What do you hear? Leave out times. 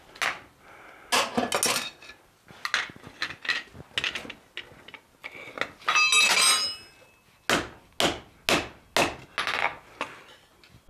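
Hand hammer striking hot, fold-formed sheet steel on an anvil.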